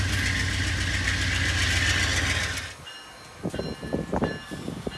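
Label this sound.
passenger train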